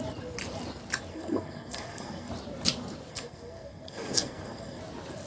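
Close-up eating sounds: chewing pork curry and rice, with soft squishing as rice is mixed by hand. A few sharp wet mouth clicks come about once a second, the loudest two in the second half.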